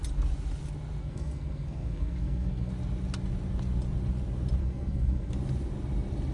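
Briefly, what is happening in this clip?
Low road rumble inside a moving car's cabin, with scattered light clicks and rattles.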